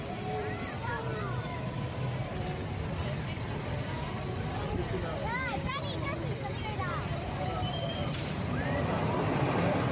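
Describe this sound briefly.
Theme-park ambience: a steady low machinery hum under scattered voices of the crowd and children.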